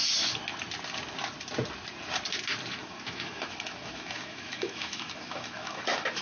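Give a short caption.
Light kitchen handling noises: scattered small clicks and knocks of containers and utensils being set down and moved.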